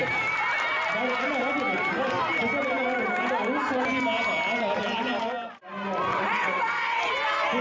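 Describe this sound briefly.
A crowd of spectators lining a race course, many voices chattering and cheering the runners on.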